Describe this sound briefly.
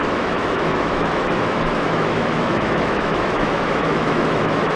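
Steady background noise with a faint low hum, and a few soft bumps.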